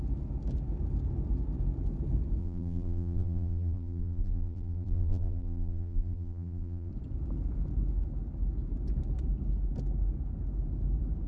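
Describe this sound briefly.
Steady low rumble of a Wuling Confero's engine and tyres on a wet road, heard from inside the cabin.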